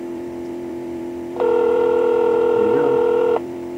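Telephone ringback tone heard over a cell phone as it calls a pay phone: one steady two-second ring in the middle, over a constant low hum.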